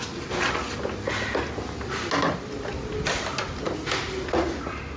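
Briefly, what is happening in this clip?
Hard plastic clicks and knocks as the soda maker's plastic front cover is pushed and snapped onto its body over the CO2 cylinder. There are about five sharp clicks.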